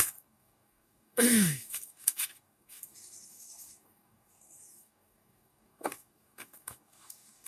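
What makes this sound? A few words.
parts organizer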